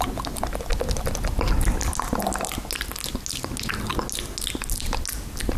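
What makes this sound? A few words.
mouth sounds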